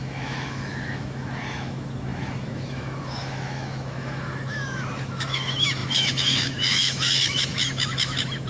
Seagulls are discussing on the pond, early morning.